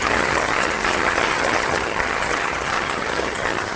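An audience applauding steadily in a hall, a dense patter of many hands clapping that begins to thin out near the end.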